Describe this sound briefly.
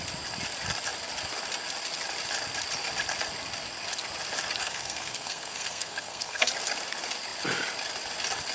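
Bicycle rolling along an asphalt path, with a steady mechanical whirr of the chain and hub.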